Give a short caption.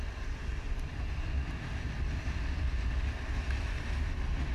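Wind buffeting the microphone over the steady rumble of a motorcycle being ridden along a winding road.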